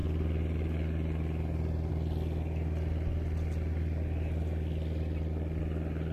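A steady low engine drone: a motor running at a constant speed, with no change in pitch or level.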